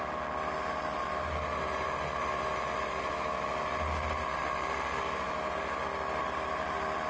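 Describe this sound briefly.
Paramotor engine and propeller running steadily in flight, loud and even.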